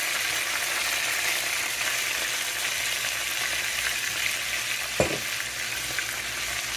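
Drained, pressure-canned diced potatoes sizzling steadily in hot grease in a frying pan, with one light knock a little past halfway.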